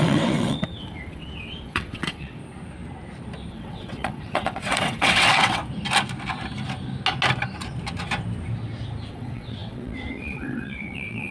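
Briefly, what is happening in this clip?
Butane cartridge blowtorch hissing steadily while heating a sickle's tang red-hot.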